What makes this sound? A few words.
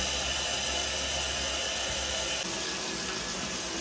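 tap water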